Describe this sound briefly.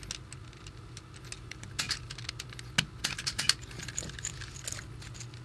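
110 punch-down tool clicking as it seats wires one by one into the slots of an RJ-45 keystone jack. Each click is the tool pushing a wire down onto the jack's metal teeth, which strip its insulation. About a dozen sharp clicks at irregular intervals, some in quick pairs.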